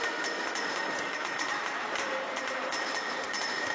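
Irregular sharp knocks and bangs, several a second, each ringing on in the echo of a large indoor sports hall.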